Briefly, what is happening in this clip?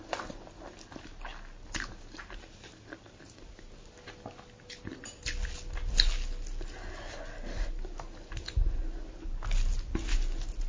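A person eating close to the microphone: chewing and biting with crunching and many short clicks, mouth sounds of a meal of mutton curry with rice and puri.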